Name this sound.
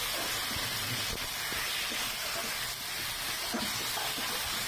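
frying pan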